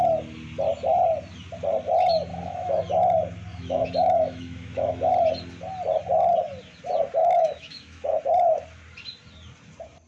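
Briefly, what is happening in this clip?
Spotted dove cooing over and over.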